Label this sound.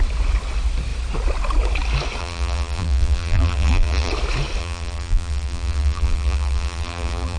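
canoe paddle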